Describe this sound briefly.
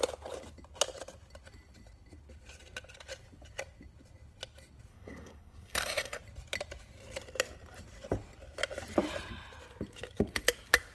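Paper stencil being peeled and crinkled off a clear drinking glass, in a few short rustling bursts, with scattered taps and clinks as the glass is turned and set down on a wooden table.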